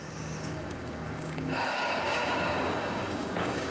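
A woman breathing deeply through a held stretch: a slow breath that grows louder, then a stronger exhale about two seconds in.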